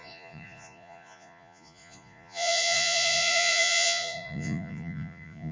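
A horn sounds one steady blast with a hiss for about two seconds, starting suddenly a little under halfway through, then fades into a low rumbling noise.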